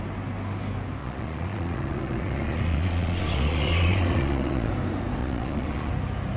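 Hot-air rework station blowing a steady stream of air from its nozzle onto a laptop chip to heat it during reballing, with a low electrical hum underneath. The hiss swells a little around the middle and then eases.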